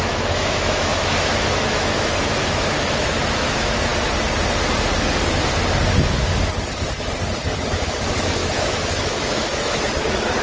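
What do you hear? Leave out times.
Scania R tractor unit's diesel engine idling under a steady hiss.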